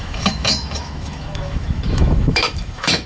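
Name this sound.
metal knocking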